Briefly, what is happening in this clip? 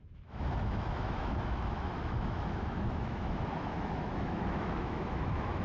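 Hands rustling and crackling through dry grass and ground litter.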